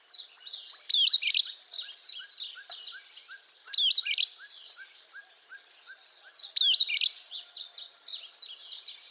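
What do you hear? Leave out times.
Sulphur-bellied flycatcher calling.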